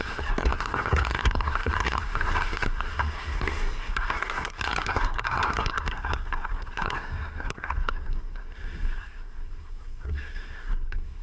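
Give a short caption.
Rumbling and rustling of a firefighter's body-worn camera rubbing against gear as he moves, with a rushing hiss that swells and fades and scattered clicks and knocks.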